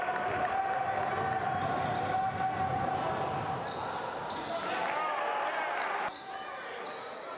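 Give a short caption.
Live sound of an indoor high-school basketball game in a gym: spectators' voices and shouts, with a basketball bouncing on the hardwood floor. The sound changes abruptly several times where game clips are cut together.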